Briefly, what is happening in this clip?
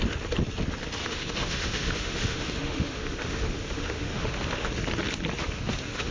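A mountain bike riding over a gravel and rocky dirt track: steady rumble of the tyres and wind on the microphone, with frequent small knocks and rattles from the bike.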